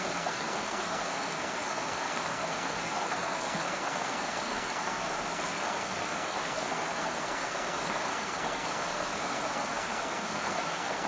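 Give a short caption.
Small rocky forest creek running: a steady, even babble of flowing water over stones.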